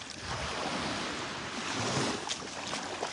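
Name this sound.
waves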